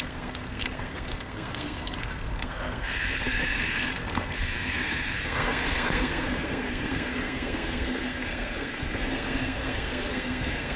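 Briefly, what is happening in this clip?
Mountain bike on bare sandstone.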